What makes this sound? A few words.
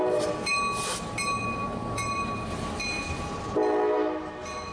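train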